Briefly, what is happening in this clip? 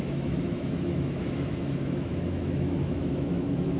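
Steady low hum of a supermarket's refrigerated display cases and ventilation.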